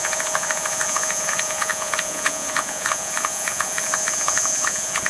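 A small crowd clapping unevenly, many separate claps, over a steady mechanical whine from a parked jet airliner or its airport ground equipment.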